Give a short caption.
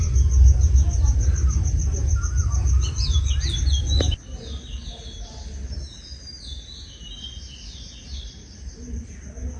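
Outdoor garden ambience.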